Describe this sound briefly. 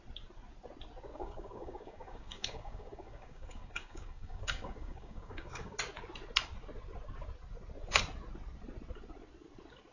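Scattered small sharp clicks and taps of hand tools against a PC power-supply circuit board while a component is being removed, over faint handling rustle.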